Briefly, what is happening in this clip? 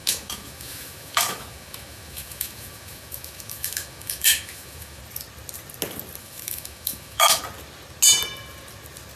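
Walnuts being shelled by hand: scattered sharp cracks and clicks of shell breaking.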